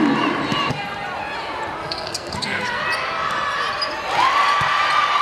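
Live gym sound of a basketball game: a basketball bouncing on a hardwood court, sneakers squeaking, and spectators' voices and shouts, with one loud held shout starting about four and a half seconds in.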